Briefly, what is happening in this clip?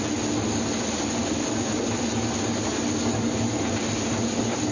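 John Deere 952 combine harvesting corn. Its engine and threshing machinery run at a steady working pace while the corn header feeds in the dry stalks, with a constant loud drone heard from the operator's seat.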